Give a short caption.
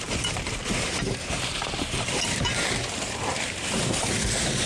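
Plastic trash bags and food packaging rustling and crinkling as hands dig through a dumpster, with irregular knocks and crackles.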